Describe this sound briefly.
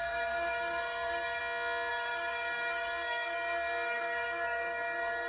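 WDM-3D diesel locomotive's multi-note air horn sounding one long continuous blast, several tones at once.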